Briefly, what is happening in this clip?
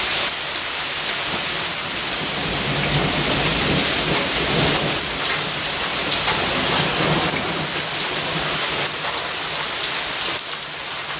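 Heavy thunderstorm rain pouring steadily, with low thunder rumbling now and then.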